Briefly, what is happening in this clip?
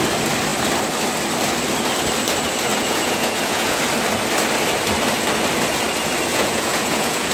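Steady rain falling: a constant, even hiss with scattered faint drop ticks.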